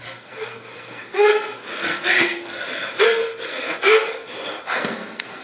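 A young man gasping and groaning in a quick series of short, sudden breaths with voice in them, each starting sharply and trailing off, about one a second.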